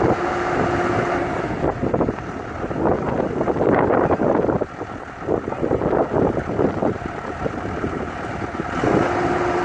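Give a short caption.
John Deere 120C excavator running with its pile-driving head on a dock pole: a steady mechanical whine.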